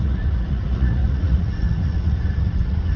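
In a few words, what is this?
train horn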